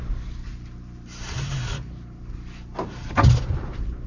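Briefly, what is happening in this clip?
Wooden roof stringers being handled and laid across rafters: wood knocking on wood.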